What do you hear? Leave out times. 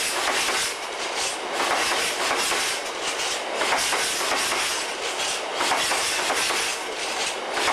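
Freight train of bogie hopper wagons passing close by, the wheels clattering over the rail joints in a rapid, repeating clickety-clack.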